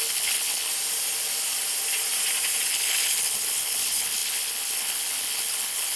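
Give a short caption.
Small jeweler's torch flame hissing steadily as it heats a strip of reticulation silver to reticulate its surface.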